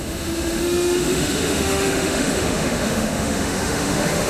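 Steady low rumble of distant engine noise, with a faint wavering hum above it.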